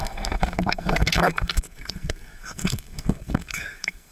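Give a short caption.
Seawater splashing and sloshing against an action camera held at the surface by a swimming snorkeler, with many sharp slaps and clicks of water on the housing.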